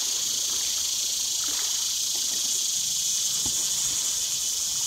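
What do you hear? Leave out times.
Steady, high-pitched chorus of insects at dusk, unbroken throughout, with a faint low hum in places underneath.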